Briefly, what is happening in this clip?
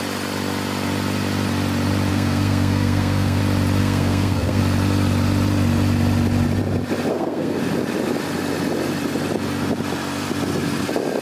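Honda CBR600F's inline-four engine idling steadily through an aftermarket Leo Vince exhaust.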